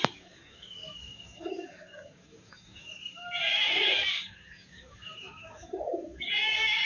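A goat bleating twice, each call lasting about a second, once about three and a half seconds in and again near the end.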